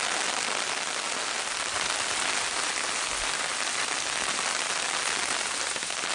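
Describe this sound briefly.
Heavy rain pouring down onto a shallow pond and leafy plants: a dense, steady hiss of countless drops hitting water and leaves.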